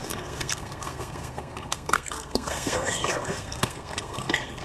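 Close-up eating sounds: wet chewing and mouth clicks as spiced sheep's-head meat is torn from the bone by gloved hands, with many short sharp clicks and smacks scattered throughout.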